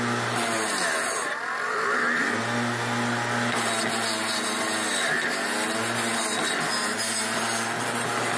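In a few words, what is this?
bench grinder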